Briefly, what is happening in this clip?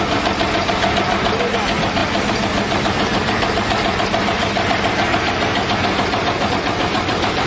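Stainless-steel dried-chili strip-cutting machine running steadily, its motor-driven blade chopping in a fast, even chatter as dried chilies are fed through and cut into strips.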